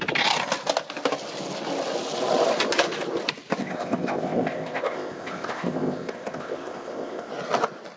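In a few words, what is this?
skateboard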